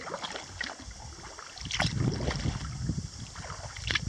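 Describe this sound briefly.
Kayak paddle strokes on calm river water.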